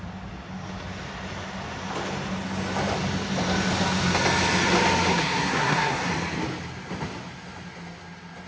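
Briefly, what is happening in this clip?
Diesel railcar train, a JR West KiHa 120, passing over a level crossing.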